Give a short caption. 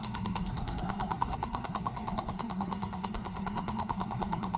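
A small speaker wired to a remote control's circuit board buzzing with the remote's pulsed signal: a rapid, even train of buzzy pulses over a low steady hum.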